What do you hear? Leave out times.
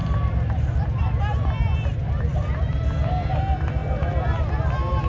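Footfalls of a large pack of runners on grass, a dense continuous patter as the field passes close by, with spectators' scattered shouts and cheering voices over it.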